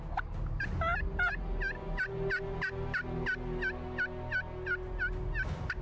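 Turkey yelping: a long, even run of yelps, about three a second, beginning about half a second in.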